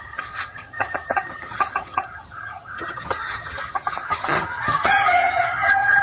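Backyard chickens clucking in short calls, with a rooster crowing in one long held call near the end. A sharp thump, the loudest sound, comes just before the crow.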